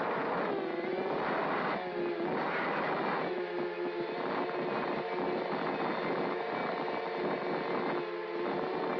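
A 210-size FPV mini quad's four Emax RS2205 2300kv brushless motors and 5040 props whining, heard from the onboard camera. The pitch dips and climbs again several times as the throttle changes.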